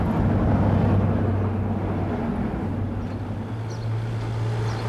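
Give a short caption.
A 4x4 vehicle's engine running with a steady low hum, with tyre noise on a sandy track.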